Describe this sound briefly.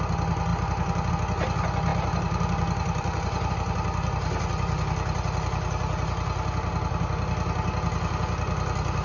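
Wood-Mizer LT35HD sawmill's engine running steadily.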